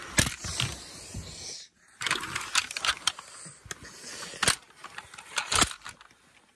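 Handling noise from model toy cars and the phone being moved about over bedding: a series of sharp clicks and knocks with rustling between them. It dies down to faint rustling for the last second and a half.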